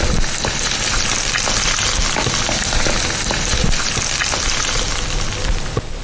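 Steady hiss of falling rain with scattered light drips and ticks. It starts abruptly and cuts off just before the end.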